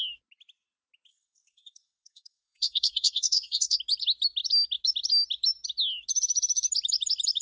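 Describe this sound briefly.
European goldfinch singing.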